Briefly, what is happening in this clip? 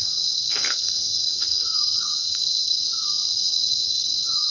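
Steady, high-pitched chorus of rainforest insects, unbroken throughout.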